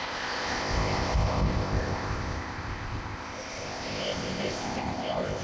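Road traffic noise: a steady hum with a low rumble that swells about a second in and fades again, with faint voices near the end.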